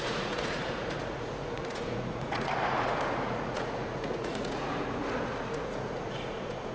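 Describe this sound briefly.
Diabolo play with hand sticks being released and caught.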